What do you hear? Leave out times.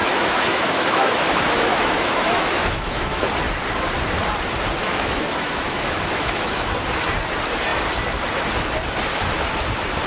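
Rough, choppy water rushing and breaking, with wind on the microphone.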